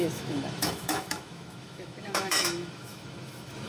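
A metal spoon clinking against a kadai holding oil and cumin seeds: three quick clinks about a second in and two more a little after halfway, over a steady low hum.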